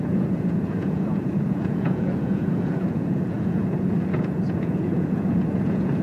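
Airbus A380 on approach heard from inside the passenger cabin: a steady, deep rumble of engine and airflow noise that keeps an even level.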